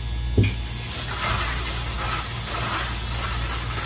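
Gloved hands mixing seasoned boiled lamb's-head meat in a ceramic bowl: a continuous crinkling rustle of thin plastic gloves against the meat, starting about half a second in after a single light click.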